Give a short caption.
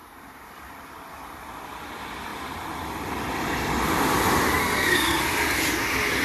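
Stadler KISS double-deck electric train approaching and passing close by.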